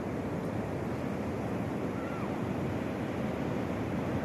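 Ocean surf: waves breaking and white water washing through the shallows, a steady rushing.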